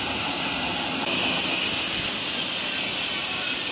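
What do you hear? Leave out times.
Large band saw running, its blade cutting through a wooden log: a loud, steady rushing noise whose tone shifts a few times.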